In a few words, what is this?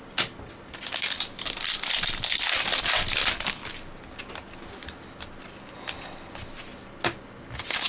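card pack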